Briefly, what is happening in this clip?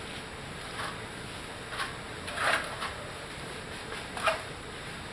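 Steel trowels scraping and slapping wet cement render onto concrete, in a handful of short separate strokes.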